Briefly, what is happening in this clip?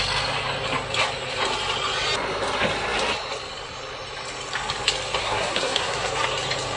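Caterpillar D4 7U bulldozer's diesel engine running steadily under load, with clattering and crackling as it pushes through gorse scrub.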